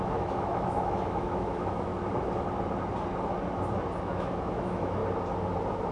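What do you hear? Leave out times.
Inside a JR East E235 series motor car: the train's running rumble, with the traction inverter and motors whining in several tones that slide slowly downward as the train slows on the approach to a station.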